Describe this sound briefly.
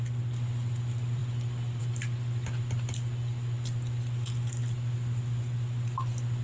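Close-up eating sounds: chewing and soft mouth smacks over roast chicken and rice eaten by hand, with scattered small clicks. A steady low hum runs underneath and is the loudest thing throughout.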